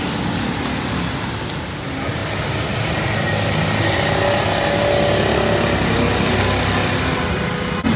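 Steady low rumble of motor-vehicle engines running, with no distinct knocks or clicks.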